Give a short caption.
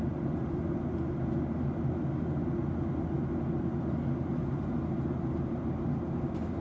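Steady drone of a Boeing 737-800's CFM56-7B turbofan engines and rushing air, heard from inside the passenger cabin in flight. A few faint clicks are heard.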